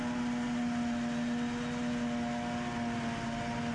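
Heavy farm machinery running steadily under load: a loud, constant engine drone with a strong steady hum over a rushing mechanical noise.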